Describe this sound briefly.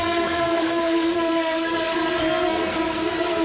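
Amtrak Genesis locomotive 822 and its Northeast Regional train pulling into a station.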